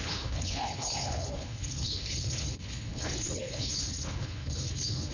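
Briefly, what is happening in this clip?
Small birds chirping over and over, with low cooing-type calls in the first part.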